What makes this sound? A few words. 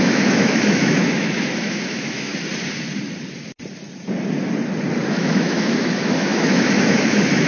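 noise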